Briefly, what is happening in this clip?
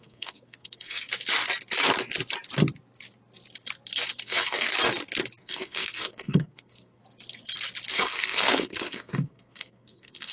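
Foil packs of 2013 Select baseball cards torn open one after another.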